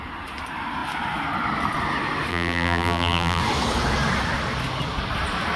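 A car on the road, its tyre and engine noise growing steadily louder as it approaches.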